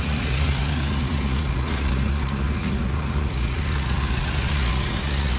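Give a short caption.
A steady low mechanical hum, like an engine running, holding the same level throughout, over a haze of outdoor noise.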